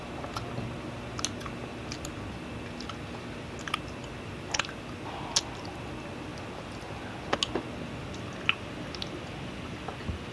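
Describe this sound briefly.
Person chewing a sticky peanut butter and caramel candy bar with the mouth closed, giving scattered sharp, wet mouth clicks at irregular intervals over quiet room tone.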